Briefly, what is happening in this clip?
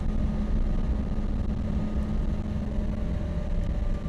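Embraer E-190 airliner's GE CF34 turbofan engines running while the jet taxis, heard inside the cabin beside the wing: a steady rumble with a steady engine hum and whine.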